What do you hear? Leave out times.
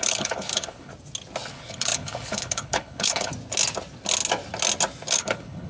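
Socket ratchet wrench clicking in quick, uneven runs as a nut on a truck battery is worked loose to remove the battery.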